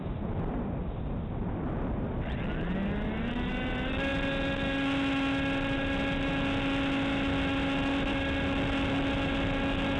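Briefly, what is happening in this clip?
Model aircraft's motor and propeller heard from its onboard camera.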